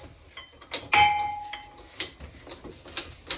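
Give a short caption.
Ridgid 246 ratcheting chain soil pipe cutter being worked on a cast iron vent stack: repeated ratchet clicks and metal clanks as the chain of cutter wheels is tightened around the pipe.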